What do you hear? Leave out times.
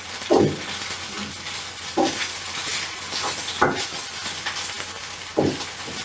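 Macaroni frying in a hot frying pan, stirred with a wooden spatula.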